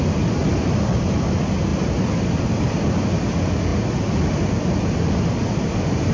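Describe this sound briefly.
Minivan driving at highway speed: steady road and wind noise, a low rumble with a hiss over it.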